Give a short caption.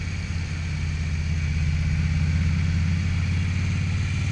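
Motorcycle engine running at low town speed, heard from the rider's seat. Its note rises and falls a few times as the bike speeds up and eases off.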